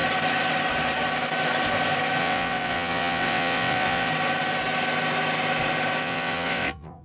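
Concrete mixer truck's diesel engine running steadily with a constant whine while the drum discharges concrete down the chute. The sound cuts off suddenly near the end.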